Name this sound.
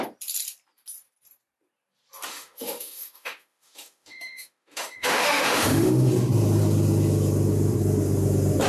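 car engine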